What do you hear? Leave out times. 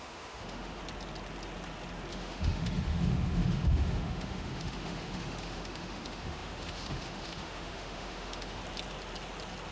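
Heavy rain and muddy floodwater rushing down a rocky wadi, a steady noisy hiss.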